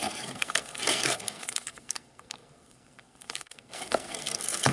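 Clear plastic packaging bags crinkling and rustling as hands dig accessories out of a cardboard box, with a short lull in the middle.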